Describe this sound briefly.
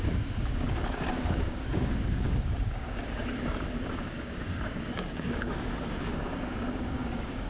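Wind buffeting the microphone as a mountain bike rides fast down a downhill trail, with tyre rumble and the bike rattling and knocking over bumps.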